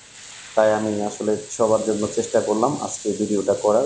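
A man speaks from about a second in. Under his voice is a steady hiss of water spraying from a garden hose onto a concrete tank floor.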